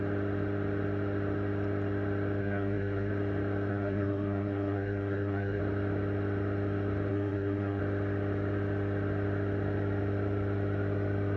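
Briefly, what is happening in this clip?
Steady hum of aquarium equipment with the hiss of air bubbles rising from a bubble curtain, heard through an underwater microphone in the tank.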